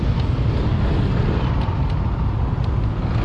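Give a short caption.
Riding noise from a Wmoto Gemma 125 scooter on the road: heavy wind rumble on the microphone over the engine running.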